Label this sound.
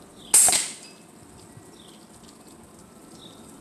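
air rifle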